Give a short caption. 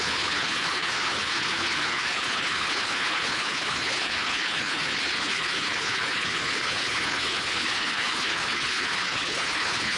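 Light aircraft's engine and propeller with heavy wind rush, heard from inside the cockpit on approach to landing.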